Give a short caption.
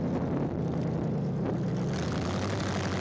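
1973 Jeep Commando's engine running hard under load as it climbs a sand berm on 38-inch Super Swamper tyres, with wind buffeting the microphone.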